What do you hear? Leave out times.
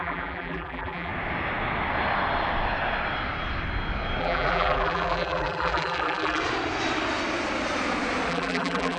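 Jet airliner passing low overhead on final approach, its engines running loud and steady.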